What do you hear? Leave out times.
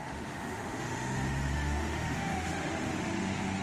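A fire truck's diesel engine rumbles as it pulls out.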